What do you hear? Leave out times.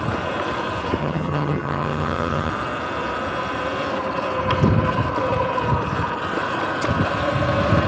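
Sur-Ron electric dirt bike riding along, its motor and drivetrain whining steadily with a pitch that drifts up and down with speed, over rumbling bumps from the ground.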